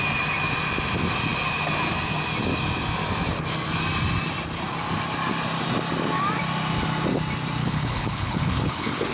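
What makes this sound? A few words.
RC toy motor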